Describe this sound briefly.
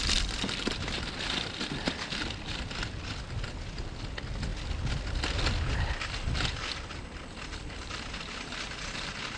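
Bicycle riding over brick paving.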